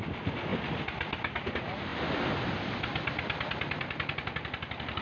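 Boat motor running with a rapid, even pulsing, over water rushing and splashing against the hull as the boat goes through breaking waves; the rush of water swells about halfway through.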